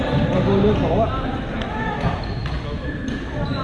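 Badminton rackets striking shuttlecocks across several courts, a scattering of sharp smacks in a large gym hall, over the chatter of players' voices.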